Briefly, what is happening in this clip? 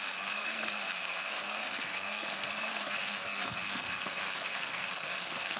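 Corded electric drill spinning a wire brush inside a moka pot's water chamber filled with gravel and wet sand, scouring off rust with a grinding rattle. The motor's pitch wavers under load.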